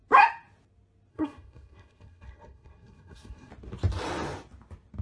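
A short, sharp animal cry about half a second in and a fainter one a second later, then a white cat hissing for about half a second as it lunges at a small dog.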